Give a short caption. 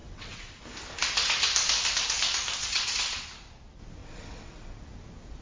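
White liquid chalk marker being shaken.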